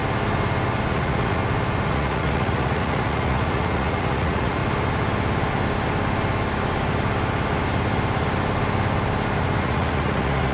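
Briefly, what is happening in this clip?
The Cummins DMF14HZ straight-six diesel engine of a KiHa 47 diesel railcar, free-revved with no load.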